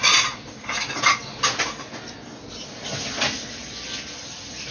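Sharp clicks and light clatter of the opened Cherry Mobile Flare J3 phone's plastic and metal parts being handled by hand, with a cluster of clicks in the first two seconds, the loudest near the start, then a softer scraping sound about three seconds in.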